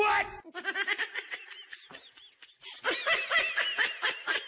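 High-pitched giggling laughter, a quick run of short bursts several a second, loudest about three seconds in.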